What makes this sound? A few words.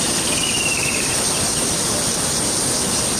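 insects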